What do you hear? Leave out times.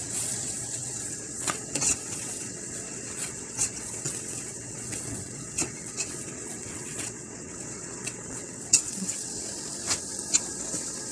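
Gram-flour and lentil batter fritters deep-frying in hot oil in a karahi: a steady sizzle, with sharp clicks here and there.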